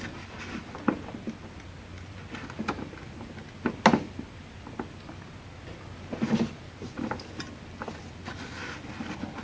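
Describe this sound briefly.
Hands working a new A/C evaporator temperature sensor back into its plastic housing among the engine-bay hoses and wiring. Irregular clicks, taps and rubbing of plastic parts.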